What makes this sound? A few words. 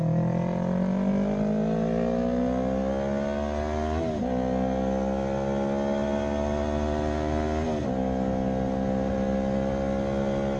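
motorcycle engine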